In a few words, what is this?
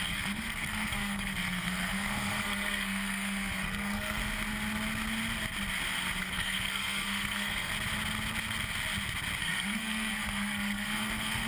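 car engine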